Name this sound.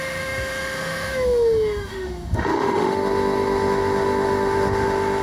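air pump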